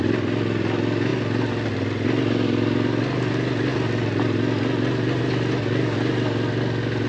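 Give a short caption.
Yamaha Ténéré 700's parallel-twin engine through a Yoshimura RS-12 slip-on exhaust.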